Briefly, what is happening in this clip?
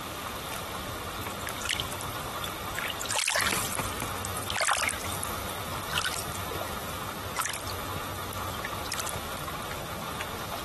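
Small waves lapping on a sandy lake shore.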